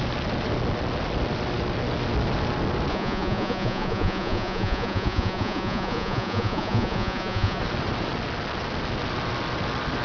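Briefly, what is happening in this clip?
Harbor Freight ultrasonic cleaner running a cleaning cycle, its heated Pine-Sol and water bath cavitating around a carburetor part: a steady, loud hiss with a faint low hum underneath.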